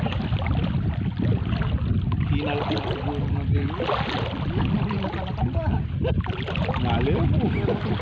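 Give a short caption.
River water sloshing and splashing around people wading waist-deep, uneven and continuous, with wind on the microphone.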